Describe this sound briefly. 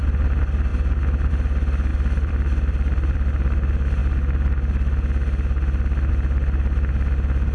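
Steady, loud low drone of engine and road noise from a vehicle cruising along a highway in a procession of motorcycles, without revving or gear changes.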